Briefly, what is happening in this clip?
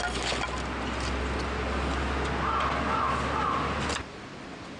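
Wood campfire burning.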